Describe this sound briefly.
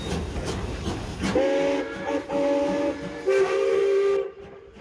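Double-headed steam locomotives, SteamRanger's Rx class 224 and 620 class 621, pulling away with exhaust beats and hiss.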